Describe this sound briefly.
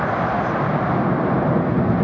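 Twin Pratt & Whitney F119 afterburning turbofans of an F-22 Raptor running at high power in afterburner during a tight display manoeuvre: a loud, steady jet noise.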